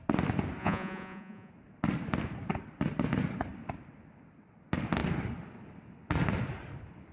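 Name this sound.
fireworks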